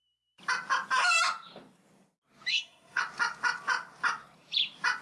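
Chicken clucking in two runs: a few quick, sharp clucks, each run ending in a longer squawk. The second run starts about two and a half seconds in.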